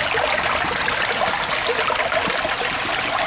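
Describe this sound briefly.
Running water of a stream: a steady, even rush with no clear breaks.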